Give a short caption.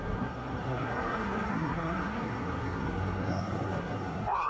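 A fire engine's diesel engine runs as the truck pulls out.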